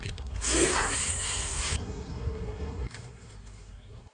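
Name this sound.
spray paint can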